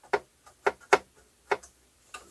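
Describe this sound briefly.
Light, irregular clicks and taps as a screwdriver and fingers work the metal tray plate and plastic front of a CD changer being reassembled. A few come early.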